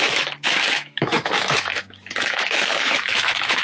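Crinkly plastic packets being handled and rustled, in uneven bursts with a short pause about one and a half seconds in.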